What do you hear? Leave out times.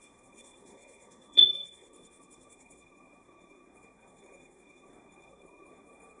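Colored pencil shading on paper: faint, quick scratching strokes under a faint steady high whine.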